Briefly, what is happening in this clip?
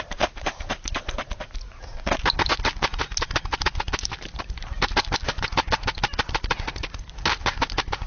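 Close-miked chewing of Oreo O's chocolate cereal softened in milk.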